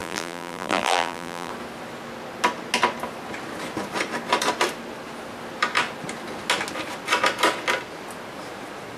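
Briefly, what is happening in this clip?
Irregular light clicks and taps of small screwdrivers and plastic and circuit-board laptop parts being handled on a work table, some coming in quick clusters.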